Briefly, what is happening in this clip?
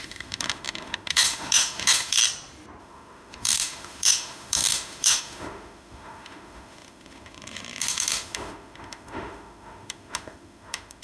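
Plastic toy robot-arm grabber clacking as its trigger is pulled and released and the claw snaps open and shut: sharp clacks in quick runs of about four, with a few scattered single clacks later.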